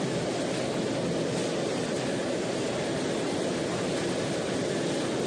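Hailstorm with heavy rain: hailstones and rain pelting down on a street and its buildings, a loud, dense, steady rush of noise.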